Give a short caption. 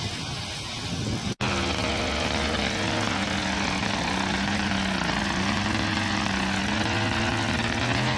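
A small engine running steadily, its pitch wavering only a little.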